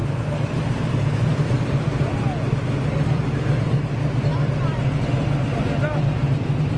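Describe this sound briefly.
A car engine idling steadily, a constant low hum throughout, with indistinct chatter from people around it.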